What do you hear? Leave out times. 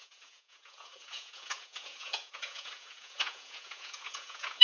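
Airedale terrier puppies at play: scattered squeaks, yips and scuffling.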